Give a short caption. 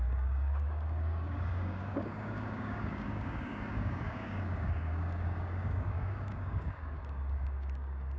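Diesel garbage truck driving close by.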